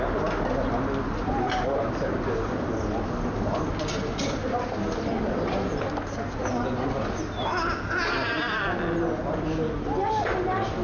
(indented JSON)
{
  "title": "Walter-Friedrich-Straße, Berlin Buch - outside cafe ambience",
  "date": "2019-02-17 14:40:00",
  "description": "in front of a bakery cafe\n(Sony PCM D50)",
  "latitude": "52.63",
  "longitude": "13.50",
  "altitude": "57",
  "timezone": "GMT+1"
}